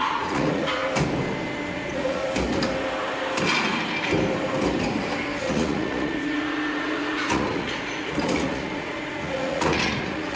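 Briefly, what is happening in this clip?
CNC tube bending machine working a metal tube into a curved chair frame. Its drives whine in steady tones that start and stop as each bend is made, with repeated clacks and knocks from its moving parts.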